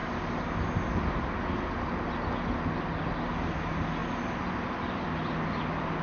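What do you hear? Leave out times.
Class 170 Turbostar diesel multiple unit's underfloor diesel engines running with a steady hum as the train approaches slowly round a curve.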